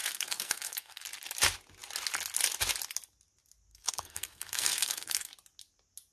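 Thin plastic packaging crinkling as a strip of small zip bags of diamond-painting rhinestones is handled, in two spells with a short pause between, with a couple of light knocks.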